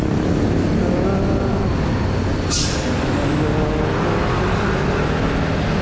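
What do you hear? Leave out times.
Vehicle on the move: a steady, loud rumble of engine and road noise.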